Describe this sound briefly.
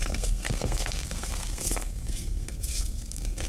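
Hands crushing and crumbling baked cornstarch and gym chalk chunks into powder, giving an irregular crisp crunching and crackling.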